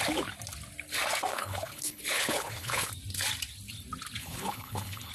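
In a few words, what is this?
water splashing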